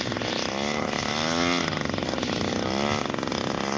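Engine and propeller of a large radio-controlled model warbird on its landing approach, its pitch rising and falling several times with the throttle.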